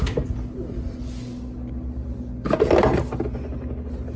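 Refrigerator door pulled open, with a short clatter of bottles and jars in the door shelf about three seconds in as a ketchup bottle is lifted out. A low steady hum runs underneath.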